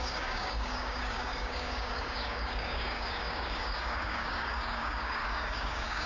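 Radio-controlled model aircraft droning steadily in the distance, a thin buzzing whine that drifts in pitch. A low, uneven rumble sits underneath, loudest just after the start.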